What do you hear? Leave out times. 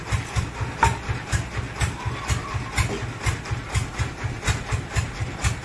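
Sawmill engine idling with a steady, rapid, even beat, with a few sharp knocks now and then.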